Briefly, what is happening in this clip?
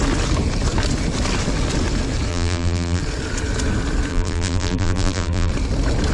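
Mountain bike riding over a dirt trail.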